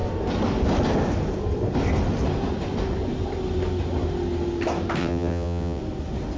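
Electric train slowing into a station, heard from inside the car: a steady running rumble with a tone that glides slowly down as it brakes, and one sharp click about four and a half seconds in.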